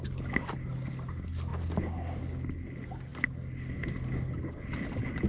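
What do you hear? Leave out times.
Small boat knocking and rubbing against the hull of a sailboat as it is pulled along by hand, with scattered sharp knocks, a rope being handled and a low steady hum underneath.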